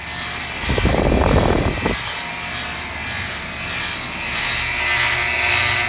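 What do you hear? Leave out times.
Heat pump outdoor unit running.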